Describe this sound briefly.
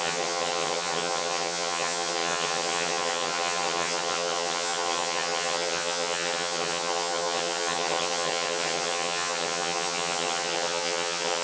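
Small waterfall on a mountain river pouring steadily into a pool: an even, unbroken rush and splash of falling water.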